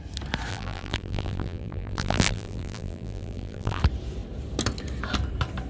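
Handling noise from a rifle fitted with a laser sight: scattered clicks, taps and rustling as a gloved hand moves over it, with a few sharper knocks, the loudest about two and a half seconds in.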